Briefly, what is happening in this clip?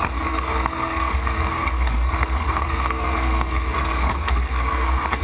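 Racing jet boat's engine running steadily at speed, heard from the open cockpit with heavy wind and water rush over it.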